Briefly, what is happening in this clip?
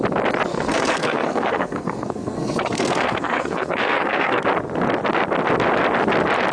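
Wind buffeting the microphone in uneven gusts, a loud rumbling rush.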